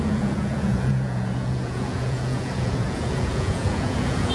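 Steady rumble of engine noise with a low, even hum that fades out about three seconds in.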